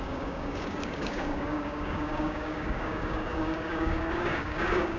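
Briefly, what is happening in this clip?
Electric bike motor whining steadily as the bike rides along, its pitch slowly rising as it picks up speed, over a low rumble.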